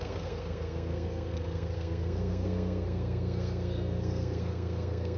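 Compact loader's diesel engine running steadily, its note rising a little under two and a half seconds in as the hydraulics take the load of lifting the front of a car on the forks.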